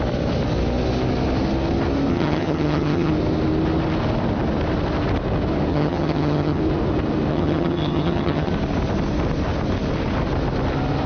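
Bajaj Pulsar NS200's single-cylinder engine running under way, heard from the rider's seat, its note rising and falling with the throttle. Wind buffets the microphone throughout.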